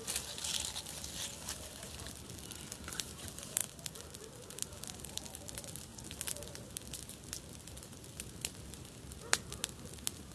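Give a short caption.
Wood campfire crackling, with a steady stream of sharp pops and snaps and a few short spells of louder hissing.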